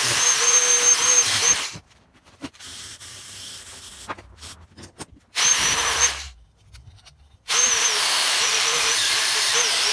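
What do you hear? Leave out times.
Handheld angle grinder running under load against the vise's metal parts, stripping rust and old finish, its whine wavering as it bites.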